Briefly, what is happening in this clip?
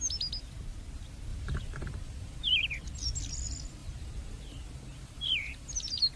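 A small songbird singing a long, varied run of short, quick chirps, trills and sweeping notes, with a faint low rumble underneath.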